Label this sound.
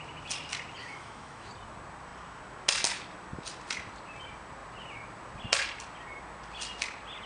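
airsoft pistol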